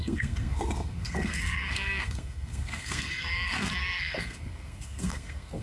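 Two distant sheep bleats, about a second each, the second a little longer.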